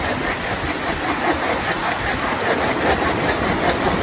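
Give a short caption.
Hand pruning saw cutting through a log, a continuous rasp of steady back-and-forth strokes.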